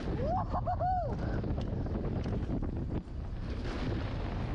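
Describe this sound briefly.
Wind buffeting the camera microphone of a downhill mountain bike ridden fast over a rough dirt trail, with a steady rumble and constant rattling of the bike and tyres over stones.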